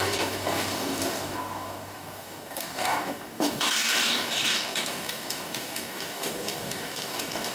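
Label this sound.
clatter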